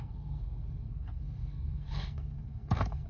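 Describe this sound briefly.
Steady low rumble of a car's cabin, its engine running, with a few scattered short clicks and knocks from handling inside the car.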